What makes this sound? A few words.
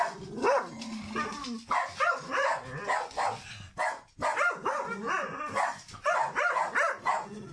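dog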